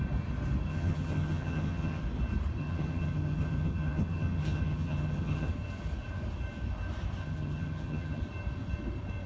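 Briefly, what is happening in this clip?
A loaded grain freight train rolling past: its tank cars and covered hoppers rumble and clatter steadily along the rails.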